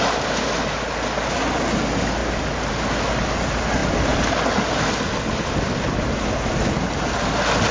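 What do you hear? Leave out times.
Wind buffeting the microphone over choppy sea water.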